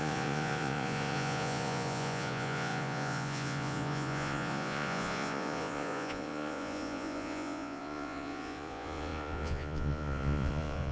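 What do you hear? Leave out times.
Kolb ultralight's engine and propeller droning as the plane flies past.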